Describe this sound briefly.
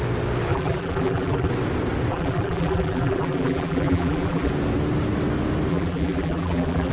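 Honda 100 motorcycle's small single-cylinder four-stroke engine running at a steady cruise, its pitch drifting slightly up and down, under a heavy rush of wind noise on the microphone.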